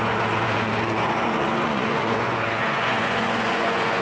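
Lawn mower engine running steadily in the distance, mixed with the rush of road traffic, with a faint hum that shifts in pitch every second or so.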